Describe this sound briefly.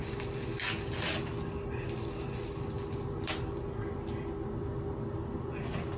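Plastic packaging crinkling, rustling and tapping as it is handled and unwrapped, in short irregular crackles over a steady hum.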